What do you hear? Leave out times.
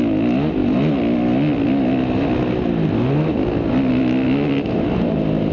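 Motocross bike engine ridden hard on a dirt track, heard loud from the rider's helmet camera.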